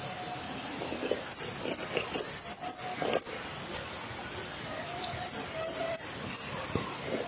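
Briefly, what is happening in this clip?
Blue-crowned hanging parrots (serindit) calling.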